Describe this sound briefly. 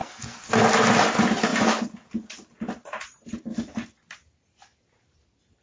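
Coarse bark and grit left in a wooden-framed wire-mesh soil sieve being tipped and knocked out into a plastic bucket.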